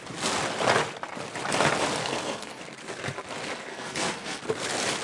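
Plastic bags and paper being rummaged through by hand, a continuous crinkling rustle with sharper crackles now and then.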